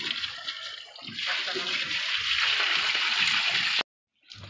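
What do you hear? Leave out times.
Water from a garden hose spraying and splashing against an excavator's cab glass and steel bodywork.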